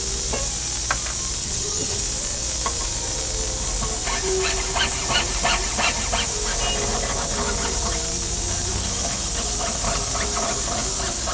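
Jeweler's saw cutting a sheet-metal pendant on a bench pin: short, even strokes about three a second from about four seconds in, with a few single clicks before. A steady hiss lies under it all.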